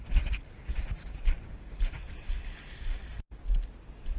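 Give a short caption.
Footsteps crunching on beach pebbles at a walking pace, close to the microphone, over a steady hiss of wind and water.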